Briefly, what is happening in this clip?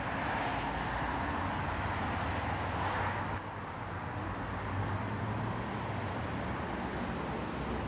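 Road traffic going by: a steady rush of cars with engine hum, swelling and fading several times as vehicles pass close.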